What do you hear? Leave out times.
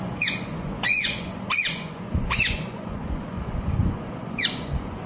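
Indian ringneck parakeet giving short, shrill calls that each drop in pitch.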